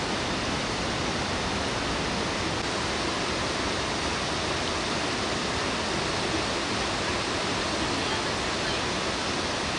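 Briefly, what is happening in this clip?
Fast-flowing mountain river running over rocks in rapids: a steady, unbroken rush of water.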